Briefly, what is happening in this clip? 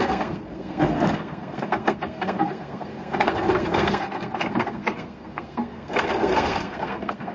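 Kobelco hydraulic excavator's toothed steel bucket digging into stony soil: rocks and gravel crunching and clattering against the bucket in repeated spells, over the excavator's engine running.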